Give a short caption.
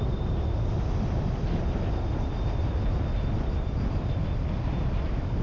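Car driving on a road: steady rumble of tyres, engine and wind. A faint, thin high tone comes and goes above it.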